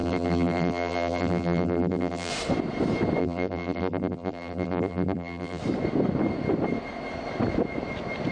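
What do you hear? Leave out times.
Two EMD SD70ACe diesel-electric locomotives running, with their 16-cylinder two-stroke turbocharged prime movers and cooling fans making a steady loud mechanical noise and a high whine.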